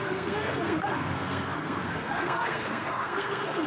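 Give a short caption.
Several bystanders' voices talking and calling out at once, overlapping so that no words come through clearly, over a steady outdoor background noise.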